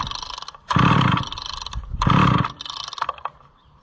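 Homelite Super XL chainsaw being pull-started: the recoil starter cord is yanked again and again, about a second and a quarter apart, and the engine does not catch. It has compression and spark, and the owner bets the carburetor needs a rebuild.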